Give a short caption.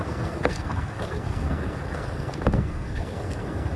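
Kayak paddling: the blades of a double-bladed paddle dip and splash in the water, with repeated irregular splashes beside the hull of an Oru Bay+ folding kayak. Steady wind rumble on the microphone underlies it.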